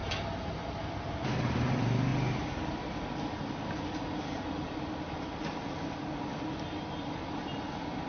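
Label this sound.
frying oil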